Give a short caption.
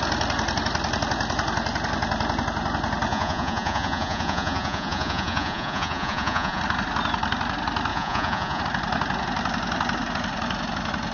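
Farmall C tractor's four-cylinder gasoline engine running as the tractor drives off, fading slowly as it moves away. Its governor spring is newly fixed, and the owner reports one valve is still sticking but slowly freeing up.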